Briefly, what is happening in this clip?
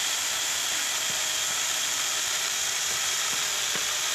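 Electric angle grinder fitted with a 12-inch chainsaw bar attachment, its chain cutting steadily through a log: a continuous, high-pitched hissing whine.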